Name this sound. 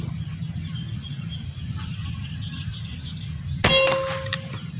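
air rifle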